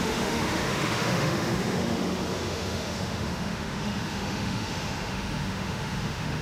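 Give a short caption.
Gillig BRT city bus driving through a turn on wet pavement.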